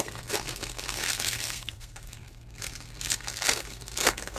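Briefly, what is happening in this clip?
Plastic wrapping of a box of trading cards torn and crinkled as the box is unsealed and its packs are ripped open.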